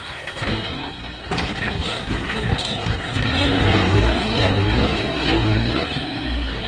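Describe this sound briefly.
Diesel engine of a tipper truck stuck in mud, revved hard again and again as the truck tries to drive out, its pitch rising and falling with each surge.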